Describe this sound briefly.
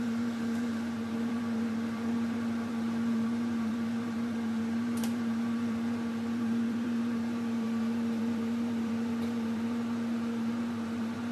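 Melag Vacuklav 31-B steam autoclave in its pressure-release phase, with chamber pressure dropping from about 1.2 to 0.3 bar: a steady machine hum over a low even rush.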